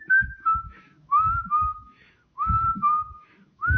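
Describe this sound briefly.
A person whistling short phrases of quick, clear notes, with pauses between the phrases.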